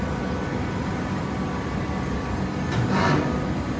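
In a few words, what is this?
baler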